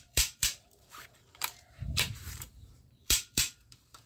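Sharp plastic clicks and clacks from a camouflage toy assault rifle as its mechanism is worked by hand: about seven separate snaps at uneven intervals, some in quick pairs, with a duller handling thump about halfway through.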